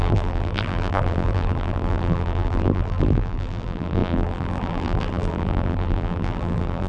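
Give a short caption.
Steady rumbling wind and road noise on the camera microphone while riding a bicycle through city streets, with traffic around.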